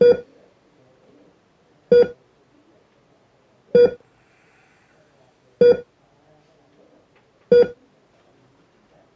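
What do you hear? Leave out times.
Hospital patient monitor beeping.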